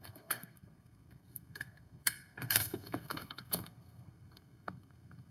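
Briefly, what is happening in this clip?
Plastic computer mouse being pried at with a screwdriver.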